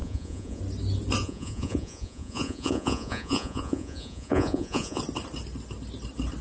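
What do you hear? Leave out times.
A guinea pig gnawing on the painted wooden sticks of its hideout: a run of irregular short scraping bites.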